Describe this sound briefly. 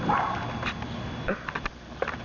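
Skateboard wheels rolling on a concrete street, with many irregular clicks as they cross the pavement joints.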